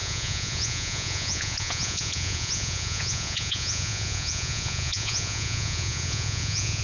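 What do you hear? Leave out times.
Steady high-pitched insect chorus from the surrounding vegetation.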